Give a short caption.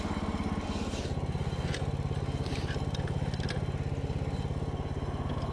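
Woodland Mills HM130 portable sawmill's small gasoline engine running steadily with a low hum, with a few faint scrapes and knocks as a pine cant is handled on the mill bed.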